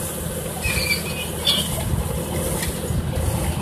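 Tractor-drawn drip-tape laying rig running steadily, its tape reels turning, with a couple of brief high squeaks between one and two seconds in.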